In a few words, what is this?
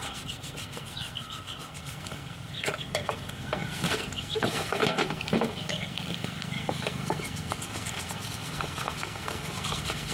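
knife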